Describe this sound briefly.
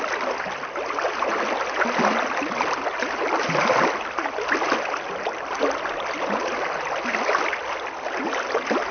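Small stream flowing quickly over a shallow riffle: a steady rush of water broken by many small, irregular splashes.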